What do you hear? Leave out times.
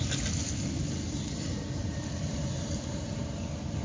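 Steady rumble of a car's engine and tyres heard from inside the cabin while driving slowly on wet asphalt.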